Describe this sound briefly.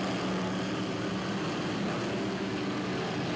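Dirt modified race cars' V8 engines running flat out, a steady loud drone with the engine pitch rising and falling as the cars go through the turns.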